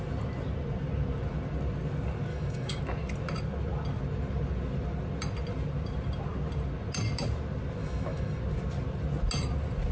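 A metal spoon clinks against a glass mixing bowl several times while thick batter is spooned over a skewered sausage and cheese. The loudest clink comes about two-thirds of the way through and another near the end, over a steady low hum.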